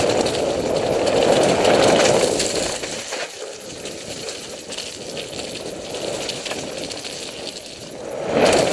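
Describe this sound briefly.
Mountain bike ride noise heard from a helmet camera: tyres on a rough dirt trail, the bike rattling, and wind on the microphone.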